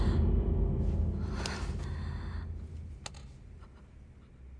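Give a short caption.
A woman crying with her hand pressed over her mouth.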